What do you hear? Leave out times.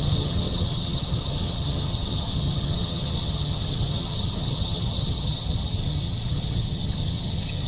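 A steady chorus of insects, an even high-pitched buzz, over a low rumble.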